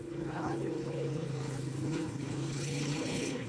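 A road vehicle's engine running steadily on the street, with a rushing noise that swells in the second half as it passes close; voices underneath.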